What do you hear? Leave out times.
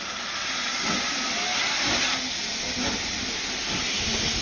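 Southern Railway N15 'King Arthur' class 4-6-0 steam locomotive 30777 hissing steadily with escaping steam, with a few irregular low thumps, growing louder as it moves slowly closer.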